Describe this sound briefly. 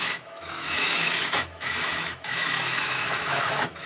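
Bowl gouge cutting into a spinning locust mortar blank on a wood lathe, hollowing the inside.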